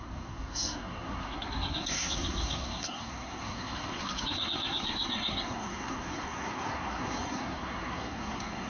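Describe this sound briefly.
Several wild birds calling and singing over a steady background rush.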